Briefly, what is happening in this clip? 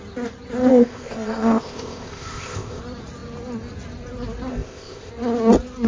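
Honeybees from a swarm nesting in cracks of a brick wall, buzzing continuously, with individual bees flying close past in louder swelling passes. There are a few sharp knocks along the way. The bees are angry.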